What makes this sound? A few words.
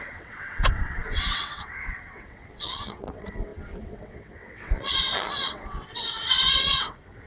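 goat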